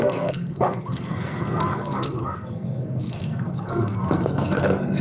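Close-up eating sounds: people chewing and biting food, with spoons clicking and scraping against plates now and then.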